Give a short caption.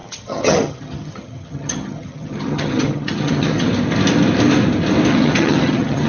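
Stage curtains being drawn open along their overhead track.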